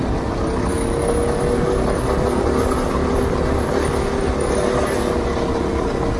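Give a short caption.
Go-kart engine running at speed, heard from the driver's seat over a steady low rumble.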